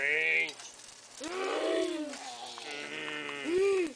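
Wordless, drawn-out vocal moans from people playing zombies: about four wavering calls, one after another.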